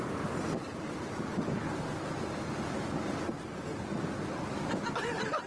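Steady rumble of a moving bus heard inside the cabin, with wind-like noise on the phone's microphone. Voices and laughter break in near the end.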